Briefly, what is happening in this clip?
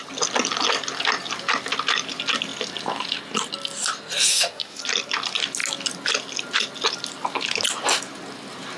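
Close-miked chewing of chewy rice-cake tteokbokki: wet, sticky mouth sounds and small clicks at an irregular pace.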